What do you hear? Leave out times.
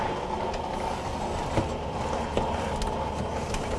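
Refrigerator door being opened and items moved about inside, over a steady low hum.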